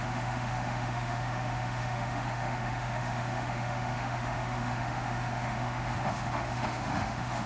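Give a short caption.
Rebel closed-circuit impact crusher running steadily with a deep, constant drone while it crushes concrete demolition debris.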